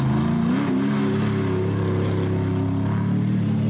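Mega truck's engine running hard under throttle. Its pitch drops at the start, climbs back within the first second, then holds high before easing off slightly near the end.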